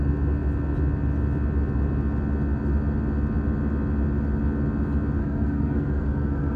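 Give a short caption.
Airbus A320 jet engines (CFM56) at climb power, heard inside the cabin from a seat by the wing: a steady drone with a steady whine of several high tones over it.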